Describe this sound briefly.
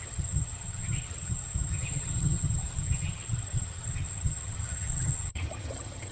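A swimmer's strokes and kicks splashing in river water.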